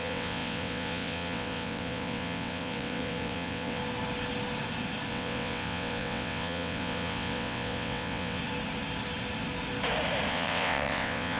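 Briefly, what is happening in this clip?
Dassault Falcon 900EX's three Honeywell TFE731 turbofans running steadily at low power, a constant jet whine with a few steady tones, as the jet holds on the runway before its takeoff roll.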